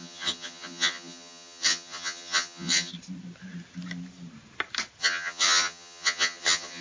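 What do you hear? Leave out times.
Snap Circuits pieces being pressed onto the clear plastic base grid: a string of irregular sharp snaps and clicks from the metal snap connectors and plastic parts, several of them loud.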